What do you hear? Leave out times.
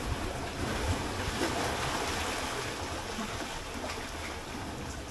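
Sea waves washing in and out among rocks: a steady rushing that swells and eases, with a low rumble of wind on the microphone.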